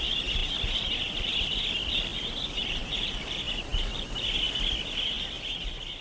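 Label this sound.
animal chorus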